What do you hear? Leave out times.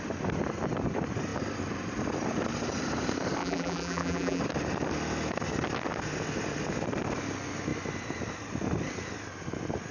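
Motorcycle riding at low street speed: its engine running, with steady wind rush on the handlebar-mounted phone's microphone.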